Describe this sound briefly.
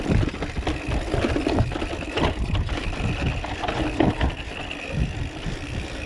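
Mountain bike ridden fast over a rough trail, the bike rattling and knocking continuously over the bumps, with heavy wind rumble on the microphone.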